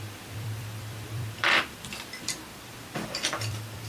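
Drawing tools being handled while switching from one pencil to another: one short, loud rustle about halfway through, followed by a few light clicks of pencils being set down and picked up.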